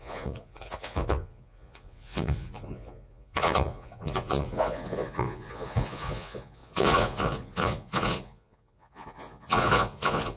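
Ratchet wrench loosening a rear subframe cradle bolt: irregular metal clicks and clanks from the ratchet and socket, with quicker runs of clicks about seven seconds in and again near the end.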